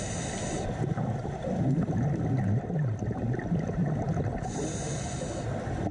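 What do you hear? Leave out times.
Scuba diver breathing through a regulator underwater.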